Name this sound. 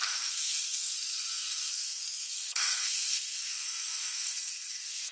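table saw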